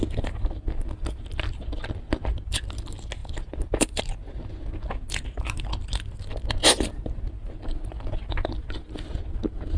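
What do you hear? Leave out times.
Close-miked chewing and crunching of spiced chicken feet eaten by hand: a steady, irregular run of sharp crunches and mouth clicks.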